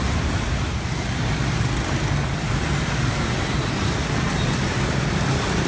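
Dense motor scooter and motorbike street traffic: many small engines running and passing together in a steady, unbroken mix of engine and road noise.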